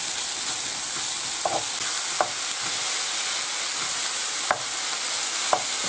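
Diced pork frying in oil with chopped peppers and onion, a steady sizzle, while a wooden spoon stirs it and knocks against the frying pan four times.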